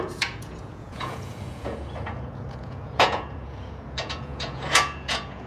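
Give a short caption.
Irregular metal knocks and clicks as a metal safety gate is handled and fitted onto the elevator platform's frame.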